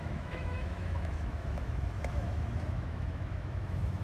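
City street traffic: a steady low rumble of passing cars.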